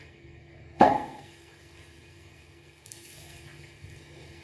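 A rolled aloo paratha slapped down onto a hot griddle over a wood fire: one sharp slap about a second in, then a faint sizzling hiss from about three seconds.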